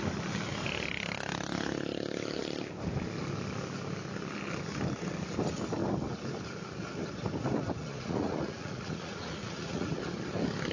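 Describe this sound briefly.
Motorcycle engine running under way, with road and wind noise from the ride and street traffic around it.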